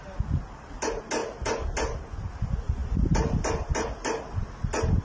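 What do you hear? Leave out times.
A bird pecking at the metal skin of a rocket monument.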